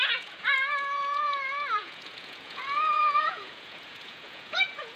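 A young child squealing with glee in high-pitched, drawn-out calls, one long and one shorter, then a few short cries near the end, over steady rain.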